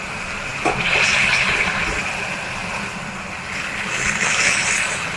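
Cooked Malabar spinach stems and leaves sizzling in hot mustard oil in a kadai while a metal spatula stirs them, with a sharp click of the spatula about half a second in.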